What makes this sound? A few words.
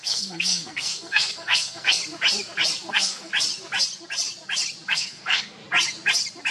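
monkey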